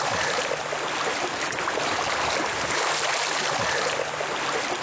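Shallow sea water lapping and washing around a wading angler's legs: a steady rush of water with many small splashes.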